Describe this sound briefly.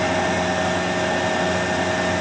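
Steady electrical hum with a faint hiss, unchanging throughout: room tone, with no other sound.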